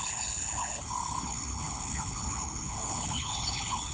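Bush ambience: a bird repeating a short whistled note about twice a second over a steady high-pitched insect drone.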